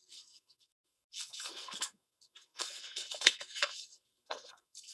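Rustling and scratching close to the microphone, as of paper being handled, in a few short bursts with pauses between.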